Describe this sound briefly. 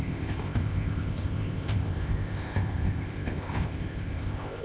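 Container wagons of a freight train rolling past close by: a steady, loud, low rumble of steel wheels on the rails, with irregular clicks from the wheels running over the track.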